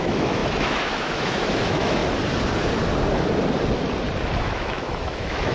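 Small sea waves breaking and washing up over a pebble shore, with wind buffeting the microphone.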